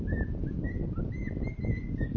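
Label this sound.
whistle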